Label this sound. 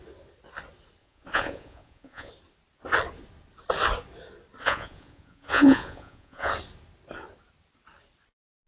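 breathing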